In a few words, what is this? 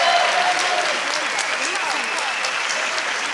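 buzzer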